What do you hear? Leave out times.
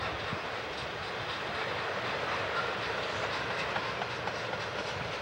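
Double-stack container freight train rolling past, its steel wheels running steadily on the rails.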